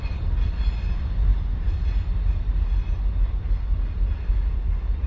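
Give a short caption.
Freight train's container flatcars rolling away on the rails, a steady low rumble that slowly fades as the train pulls off into the distance.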